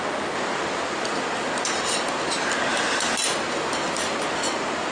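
Metal double-pointed knitting needles clicking lightly against each other as stitches are worked: a few scattered soft ticks over a steady background hiss.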